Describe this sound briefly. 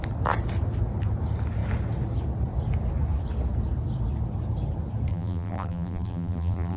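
Low, fluctuating rumble of wind on the microphone, with a few faint scattered taps and rustles.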